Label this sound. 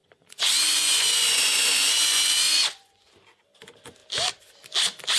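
power drill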